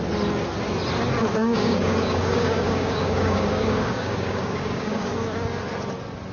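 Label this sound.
bees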